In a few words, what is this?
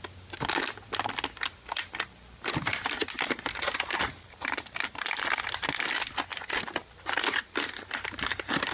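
foil packet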